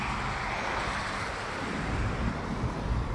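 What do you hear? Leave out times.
Traffic on a wet road.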